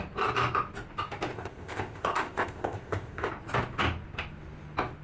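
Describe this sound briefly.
Hard plastic clicks, knocks and rattles, irregular and scattered, as the plastic top panel of a Sharp top-loading washing machine is handled and pressed onto the cabinet.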